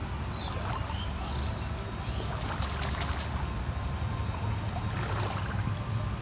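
Water sloshing and dripping as a wet cast net is gathered in and lifted through shallow water, with a cluster of sharp splashes about halfway through. A steady low rumble runs underneath.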